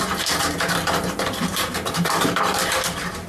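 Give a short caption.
Small trowel stirring and scraping gypsum plaster mixed with water in a cut-off plastic bottle, with irregular clicks and scrapes of the blade against the sides.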